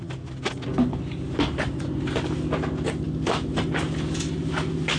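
Paint cans and a plastic bucket set down one at a time on a wooden beam as weights: several sharp knocks and clunks, the loudest about one and a half seconds in and again about three and a half seconds in, with footsteps. A steady low hum runs underneath throughout.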